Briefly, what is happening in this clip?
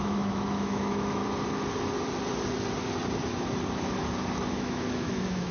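Motorboat engine running steadily at speed while towing a water-skier, over the rushing hiss of the wake.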